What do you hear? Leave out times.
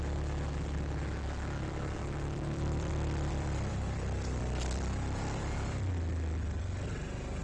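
Yamaha Rhino side-by-side's engine running under load as it drives through deep snow, its pitch rising and falling with the throttle.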